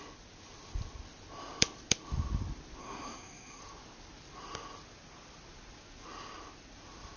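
Handling noise from a phone held against a plastic container: dull bumps about a second in and again near two and a half seconds, with two sharp clicks between them, over a faint hiss that comes and goes.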